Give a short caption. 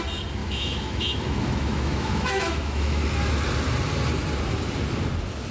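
Street traffic: a steady low engine rumble from trucks and other vehicles.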